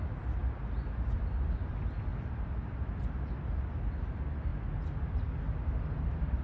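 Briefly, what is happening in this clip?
Outdoor ambience: a steady low background rumble, with faint, short bird chirps scattered throughout.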